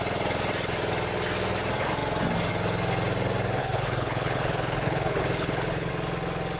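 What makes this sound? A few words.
lawn mower engine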